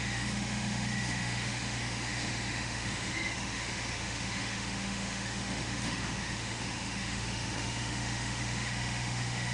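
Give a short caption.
Roll-off truck's diesel engine running at raised revs while its hydraulic hoist pulls a loaded roll-off dumpster onto the bed, with a steady whine over the engine note.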